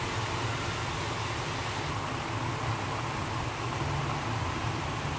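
Water at a rolling boil in a pan of noodles on a gas stove: a steady bubbling noise with a low rumble.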